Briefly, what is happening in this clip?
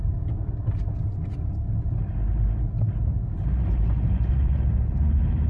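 Inside a moving car on a packed-snow road: a steady low rumble of engine and winter tyres.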